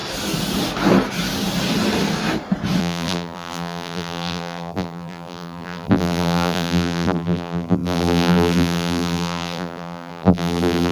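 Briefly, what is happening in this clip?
Wallpaper being rubbed and smoothed down by hand onto the wooden back panel of a bookcase, a scratchy rubbing in uneven strokes to press it flat and make it stick.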